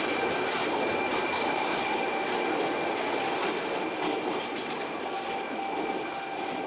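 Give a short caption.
A slow convoy of Trenitalia E.464 electric locomotives and a diesel shunter rolling past. Its steel wheels squeal steadily and click over rail joints and points, and the sound fades gradually as the convoy moves away.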